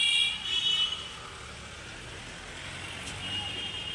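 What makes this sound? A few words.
jeep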